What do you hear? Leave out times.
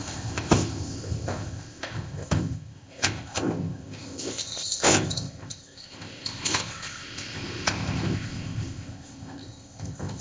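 Parts of a photocopier fuser unit being taken apart by hand.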